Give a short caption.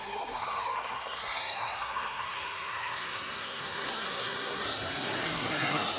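Modified Formula E Gen3 electric racecar at full acceleration.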